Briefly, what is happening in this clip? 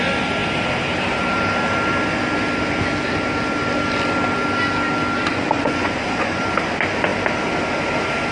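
Engineered wood parquet panels being laid and fitted together on foam underlay.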